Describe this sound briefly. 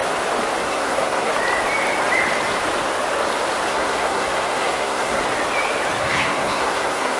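Steady rushing of water from a rocky stream tumbling over small cascades.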